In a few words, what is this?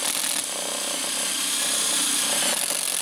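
drill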